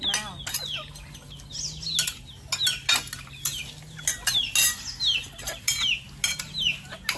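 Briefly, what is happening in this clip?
Chickens clucking and calling, many short high calls scattered throughout, with occasional light clinks of dishes over a low hum.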